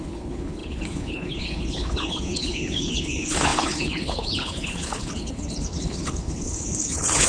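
Birds chirping repeatedly in the background, with two short rushes of splashing water, about halfway through and near the end, as a frying pan is dipped and rinsed in a river.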